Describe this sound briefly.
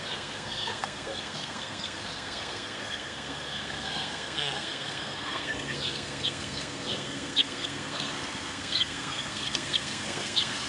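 Farmyard ambience: chickens clucking and small birds chirping again and again, over steady background noise.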